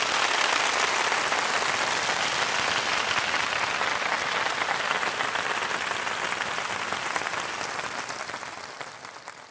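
A large audience applauding, dense steady clapping that starts abruptly and fades out over the last couple of seconds.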